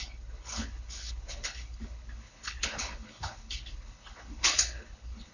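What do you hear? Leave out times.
Playing cards being dealt one at a time onto a desk mat: a run of short, sharp clicks and slaps as each card comes off the deck and lands, with the deck being handled between them.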